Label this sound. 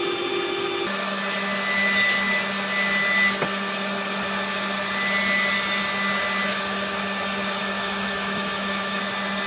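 table saw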